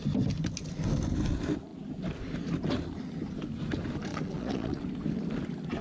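Wind buffeting the microphone as a low steady rumble, with handling knocks and rustles. A sharp knock about half a second in is the loudest sound.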